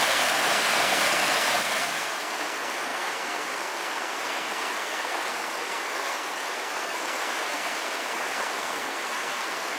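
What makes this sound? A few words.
river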